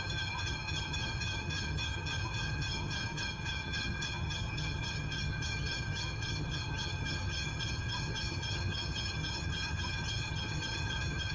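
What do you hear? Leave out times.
Railway level crossing warning bell ringing rapidly and continuously while the boom gates are down, the signal that a train is approaching. Road and engine rumble sits low underneath.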